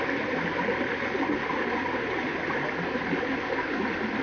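Shallow forest stream flowing, a steady rush of running water.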